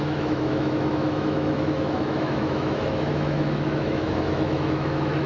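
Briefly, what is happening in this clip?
A coal train's four NSW 82 class diesel locomotives, with EMD 710 two-stroke engines, working hard under load: a loud, steady engine drone with a low throb that swells and fades. Under it runs the rumble and rail noise of the loaded coal wagons rolling past.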